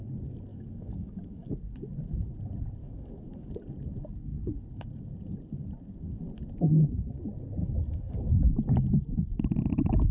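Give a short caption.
Muffled underwater water noise.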